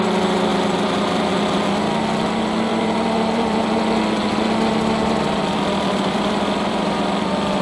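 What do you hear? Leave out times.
FPV quadcopter's electric motors and propellers buzzing in flight, heard close up from the onboard camera.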